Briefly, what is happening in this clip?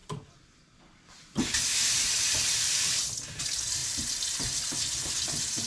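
A metal teaspoon clinks and scrapes against a small ceramic bowl while stirring yogurt, with many irregular sharp clicks.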